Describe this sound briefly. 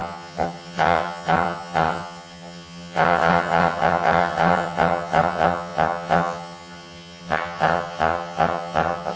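A kitchen knife chopping garlic cloves on a wooden cutting board.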